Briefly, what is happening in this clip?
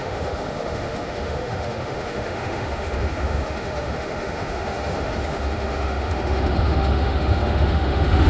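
Laverda M100 AL combine harvester working in standing wheat: the engine and threshing machinery run steadily.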